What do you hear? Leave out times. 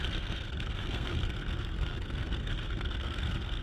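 Yamaha 250 SHO V6 four-stroke outboard driving a bass boat under way, its engine note holding steady, mixed with wind rushing over the microphone and water noise from the hull.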